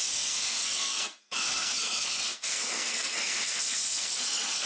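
Compressed-air blow gun blasting air into the crevices around a lawnmower engine's oil filler to clear out oil residue: a loud, even hiss. It breaks off briefly about one and a half seconds in and again about two and a half seconds in, then carries on.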